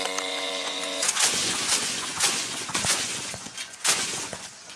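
Towed anti-aircraft gun firing: a run of sharp shots, about half a second apart at first, over a dense noisy rumble. A steady droning tone comes before the shots, in the first second.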